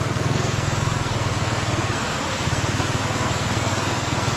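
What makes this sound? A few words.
floodwater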